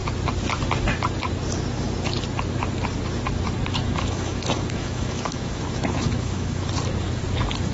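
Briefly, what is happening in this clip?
Small dog licking and grooming its front paws: faint, wet tongue clicks and smacks, irregular throughout, over a low steady room hum.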